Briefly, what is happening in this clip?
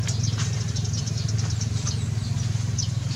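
Small birds chirping, with many short, high calls scattered throughout, over a steady low hum.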